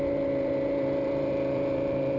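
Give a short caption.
Twin-turbo Lamborghini Gallardo Superleggera's V10 running at a steady cruise, heard close to the exhaust.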